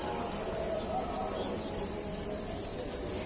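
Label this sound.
insects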